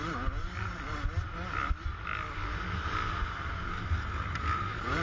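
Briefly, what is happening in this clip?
Yamaha YZ125 single-cylinder two-stroke dirt bike engine being ridden hard, its revs rising and falling over and over as the throttle opens and closes, with a low wind rumble on the microphone.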